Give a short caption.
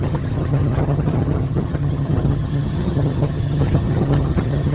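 Heavy wind buffeting the microphone of a camera on a moving motorcycle, over the low drone of the engine and road at riding speed.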